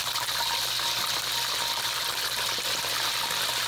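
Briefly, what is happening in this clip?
Adobo-cooked frog legs deep-frying in hot canola oil in a steel wok.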